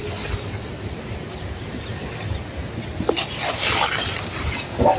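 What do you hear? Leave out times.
A steady high-pitched insect trill, like crickets, holding one unbroken tone, with scattered light clicks and rustles of leaves.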